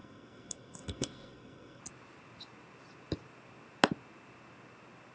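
Computer mouse clicks: a quick cluster about half a second in, then single sharp clicks spaced out, the loudest about three and a half seconds in, over faint room tone.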